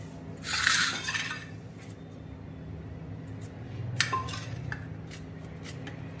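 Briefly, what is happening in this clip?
A small knife scraping and clicking faintly against the skin of raw green bananas as they are peeled by hand over a steel bowl.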